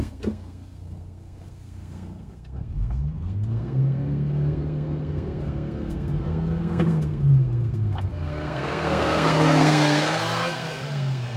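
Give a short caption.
1998 Subaru Sambar kei truck's 660 cc four-cylinder engine pulling away and accelerating, its pitch rising and dropping several times as it shifts up through the gears.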